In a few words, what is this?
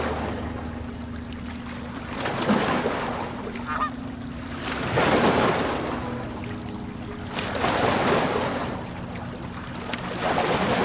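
boat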